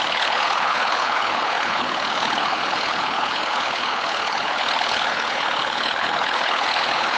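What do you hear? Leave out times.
Vintage Massey-Harris farm tractor engine running steadily while pulling a seed drill through tilled soil.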